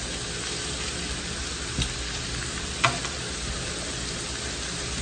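Green-chilli tempe sambal frying in a pan with a steady sizzling hiss while a slotted metal spatula stirs it, knocking briefly against the pan twice, about two and three seconds in.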